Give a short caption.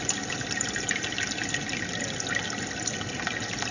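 Aquarium aeration: a steady stream of air bubbles rising and breaking at the water surface, making a continuous bubbling, trickling sound with many small crackling pops.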